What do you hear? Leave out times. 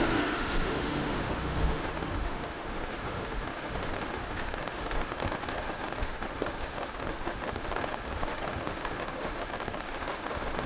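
Heavy rain falling steadily, pattering on the street and surfaces.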